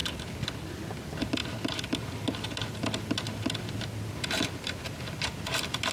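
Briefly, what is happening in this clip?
Small, irregular clicks and ticks of needle-nose pliers and metal parts knocking against the output jack in the side of a hollow-body electric guitar as the jack is worked into its hole.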